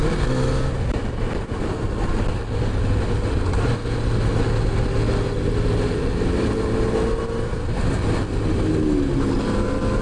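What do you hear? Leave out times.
Kawasaki inline-four motorcycle engine and exhaust while riding. Its pitch slowly rises and falls with the throttle.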